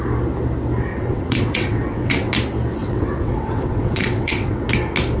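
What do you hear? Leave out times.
Repeated sharp clicks, many in quick pairs, from hard plastic parts being handled and fitted together, over a faint steady low hum.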